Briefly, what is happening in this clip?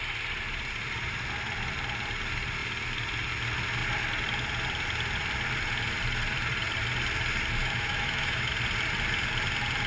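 Motorcycle riding at steady road speed, its engine and wind noise heard from a camera mounted on the bike.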